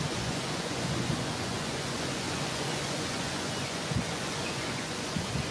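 Steady, even outdoor hiss, with a few soft low thumps: one about four seconds in and a couple near the end.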